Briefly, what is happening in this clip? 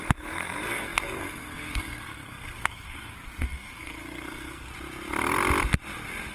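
Dirt bike engine ridden on a rough trail, revving up and easing off again and again.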